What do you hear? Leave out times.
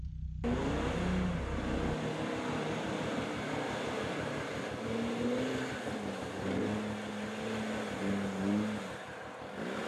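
Land Rover off-roader's engine revving up and down, its pitch rising and falling again and again.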